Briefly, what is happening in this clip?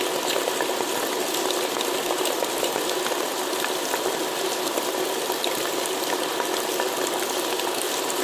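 Sound installation of 51 prepared DC motors jerking ropes so that hanging 25 cm cardboard sticks tap and scrape on the floor: a dense, steady patter of many small clicks, under a faint steady hum.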